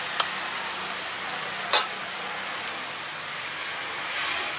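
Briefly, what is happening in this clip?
Steady street background noise with a low hum, over which a metal spoon clicks and knocks against a steel bowl and plastic cup while scooping chili-coated fruit.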